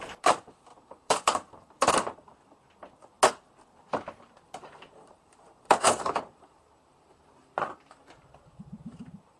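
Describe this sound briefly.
Perspex (acrylic) sheet being flexed and snapped apart along a jigsaw cut that the blade's heat had fused back together, freeing the cut-out window pane. It gives a string of about ten sharp, irregular cracks and knocks.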